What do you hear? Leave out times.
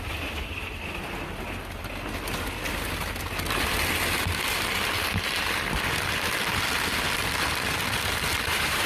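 Heavy storm rain pouring down, heard from inside an RV, with some wind.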